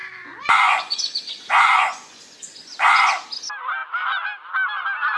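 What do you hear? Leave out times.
A series of different animal sounds cut one after another.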